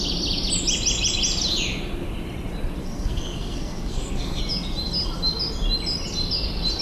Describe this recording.
Soundfield microphone stereo decode. Birds, Tractor.